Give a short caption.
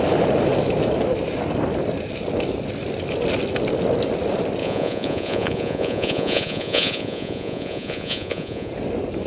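Mountain bike rolling fast over dirt and sandy trail.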